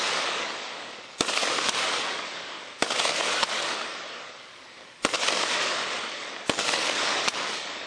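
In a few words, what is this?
firework cake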